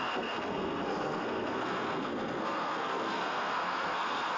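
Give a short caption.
Steady roar of city traffic mixed with the running of demolition excavators, heard from high above, with a few faint high squeals now and then.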